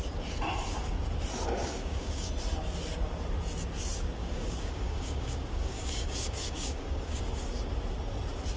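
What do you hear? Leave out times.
A rag rubbing and wiping inside a metal throttle body as it is cleaned, in many short, irregular scuffing strokes.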